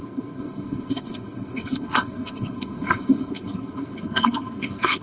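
Trading cards being slid through a stack by hand: faint scrapes and light clicks of card stock, with one sharper click about two seconds in.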